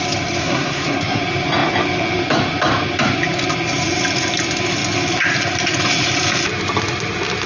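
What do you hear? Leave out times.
Bite-sized pancakes and sausages frying in a nonstick pan, a steady sizzle, with a red silicone spatula working the pan.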